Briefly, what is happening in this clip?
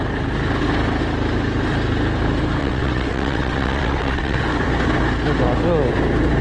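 Motorcycle engine running steadily at low speed while the bike rides a rough dirt track.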